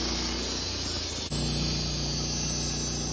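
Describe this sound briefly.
Wood-Mizer LT15 band sawmill running, its engine humming steadily while the band blade saws through a Douglas fir log, with a hiss of cutting over the engine.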